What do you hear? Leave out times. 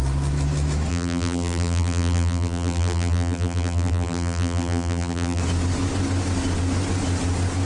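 Diesel engine of an all-terrain vehicle droning steadily, heard from inside its cab while driving over tundra.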